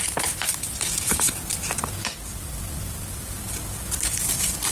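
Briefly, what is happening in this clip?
Silver foil zip-lock pouches being picked up, flexed and handled, crinkling and crackling in several bursts with quieter handling between.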